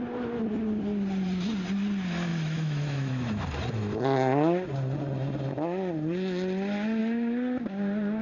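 Peugeot 208 R2 rally car's four-cylinder engine passing at racing speed: the engine note falls steadily as it slows into the corner, with quick rises in revs about four and a half seconds in and again about six seconds in, then it pulls away with the revs climbing.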